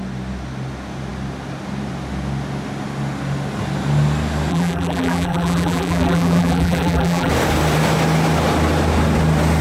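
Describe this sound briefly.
Diesel railcar departing under power.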